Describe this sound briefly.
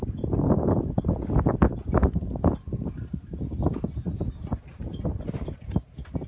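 Wind buffeting a phone's microphone in uneven gusts, a loud low rumble with many short surges.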